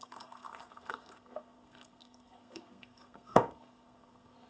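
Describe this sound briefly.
Water poured from a kettle into a mug, with small clinks and a sharp click, over a steady low hum.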